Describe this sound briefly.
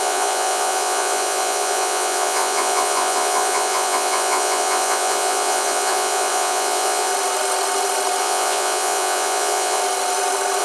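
Metal lathe running with a steady whine while a tool bit cuts along a spinning copper pipe.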